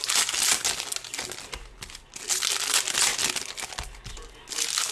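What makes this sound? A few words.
card pack wrapper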